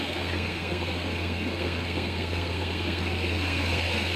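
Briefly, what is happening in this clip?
Diesel passenger train running, heard from inside the carriage: a steady low engine hum over a constant rushing noise.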